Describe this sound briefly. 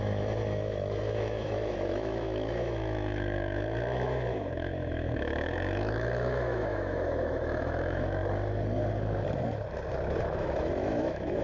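Enduro motorcycle engine running continuously, its revs rising and falling again and again under changing throttle.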